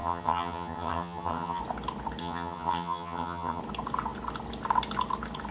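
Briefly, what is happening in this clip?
Keurig single-serve coffee maker running its descaling cycle: water trickling and dripping into a ceramic mug over a steady low hum.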